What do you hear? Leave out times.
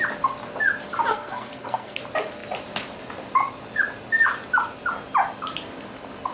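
One-week-old Border Collie puppies squeaking and whimpering: many short, high squeaks, most falling in pitch, coming in bunches with a few brief lulls.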